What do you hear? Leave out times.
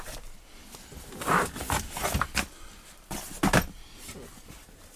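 Rummaging in an under-seat storage locker: irregular knocks, scrapes and rustling as a rucksack and bags are handled and pulled out.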